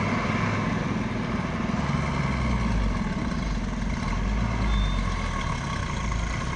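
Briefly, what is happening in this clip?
Diesel engine of a heavily loaded sugarcane truck pulling slowly under load, a deep low rumble.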